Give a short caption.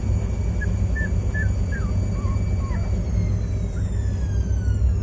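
16-day-old Rhodesian Ridgeback puppies giving scattered short, high squeaks and whimpers.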